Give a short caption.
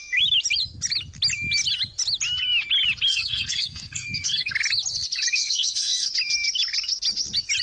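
Bird-luring playback recording of bulbul calls mixed with small songbirds' chirps.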